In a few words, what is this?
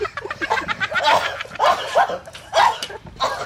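laughter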